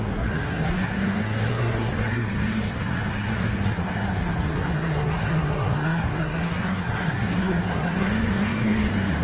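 Lynx snowmobile's fan-cooled two-stroke engine running under way, its pitch rising and falling again and again as the throttle is worked through the turns of a lap.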